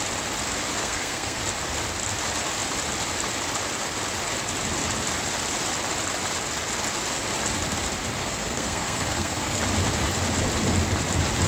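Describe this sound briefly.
Steady rain falling.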